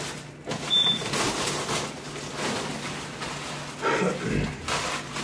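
Plastic stretch wrap crinkling and rustling in several separate pulls as it is stripped off a tower speaker, with a brief high squeak about a second in.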